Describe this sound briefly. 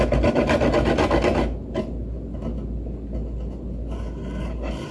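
A small carrot being grated on the fine side of a hand grater.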